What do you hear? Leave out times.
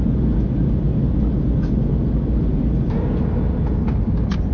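Airbus A321 cabin noise in flight: a steady, loud low rumble of engines and rushing air heard from a window seat.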